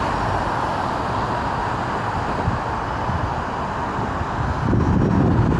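Skydio R1 drone's propellers humming steadily in flight, mixed with a steady outdoor traffic rumble, with a louder low rumble about five seconds in.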